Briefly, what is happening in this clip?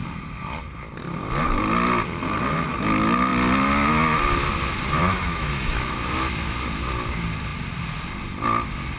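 Honda CRF250R motocross bike's single-cylinder four-stroke engine revving up and falling back over and over as it is ridden hard, heard from on the bike itself.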